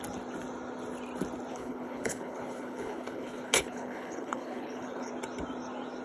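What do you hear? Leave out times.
Metal spoon knocking and scraping against a stainless steel pan while chopped bottle gourd and pork are stirred.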